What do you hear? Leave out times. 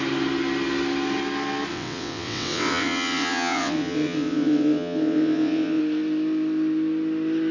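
Ford Escort RS 2000 Mk2 hillclimb race car driven flat out, its engine note climbing and dropping with each gear and corner and held high and steady in two long stretches. The sound changes abruptly between passes.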